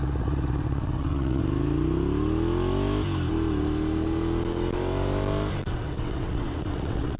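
Ducati Scrambler's L-twin engine, breathing through an aftermarket Delkevic muffler, accelerating hard from low revs. The pitch climbs, drops at an upshift about three seconds in, climbs again, and drops at a second upshift about five and a half seconds in.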